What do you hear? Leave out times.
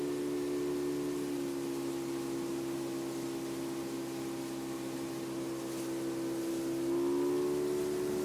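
Motorboat engine running under way, a loud steady drone whose pitch shifts a few times.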